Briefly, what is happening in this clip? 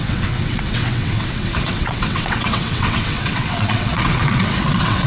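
Skateboard rolling on concrete.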